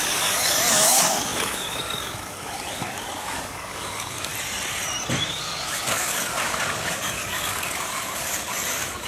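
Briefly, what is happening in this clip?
RC off-road buggy running laps, its motor giving a high-pitched whine that rises and falls as the throttle is opened and closed, louder in stretches as the buggy comes nearer.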